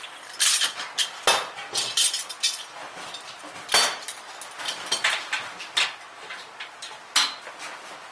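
Metal hand tools clanking and knocking against copper and the workbench: a string of sharp, irregular knocks, the loudest about a second in, around three and a half seconds in, and about seven seconds in.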